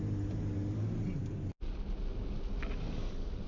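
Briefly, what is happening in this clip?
Toyota LandCruiser HJ75's straight-six diesel engine droning steadily while driving, heard from inside the cab.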